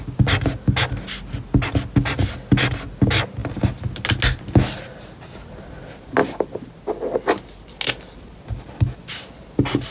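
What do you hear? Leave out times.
Highlighter marking paper.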